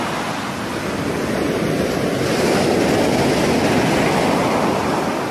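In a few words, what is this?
waves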